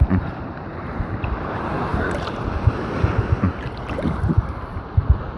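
Sea water sloshing and splashing around a phone held at the surface, with wind on the microphone and frequent short low thumps as water slaps against it.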